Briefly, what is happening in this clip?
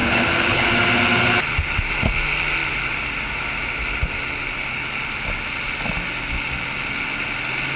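Powered parachute trike engine running steadily.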